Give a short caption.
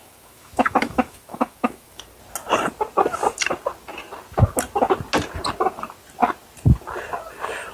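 A person eating at close range: slurping spoonfuls of soup and noodles and chewing, heard as irregular short slurps, lip smacks and clicks.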